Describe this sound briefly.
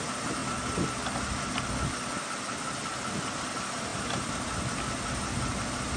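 Embraer ERJ regional jet's twin rear-mounted turbofans running at taxi power: a steady high whine over a low rumble.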